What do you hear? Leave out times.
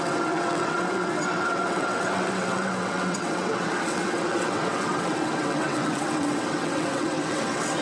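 Panama Canal Mitsubishi electric towing locomotive ('mula') running along its lock-wall track, a steady electric whine over a lower hum.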